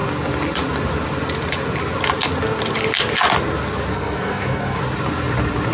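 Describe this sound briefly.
A kitchen knife cutting through a cucumber held in the hand.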